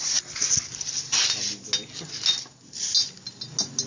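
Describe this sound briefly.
Scattered sharp metallic clinks and clicks of tools and metal engine parts being handled, over a faint low hum.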